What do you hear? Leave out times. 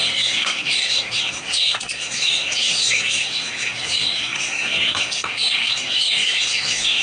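Fischer's lovebirds chirping and chattering non-stop, a dense stream of short, shrill high-pitched calls.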